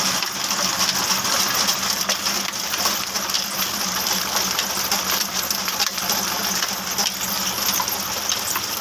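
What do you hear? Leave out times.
A tractor-driven flour mill (chakki) running: the tractor's diesel engine turns a power take-off shaft and a line of flat-belt pulleys, giving a steady, dense mechanical clatter and rattle over a low, steady engine hum.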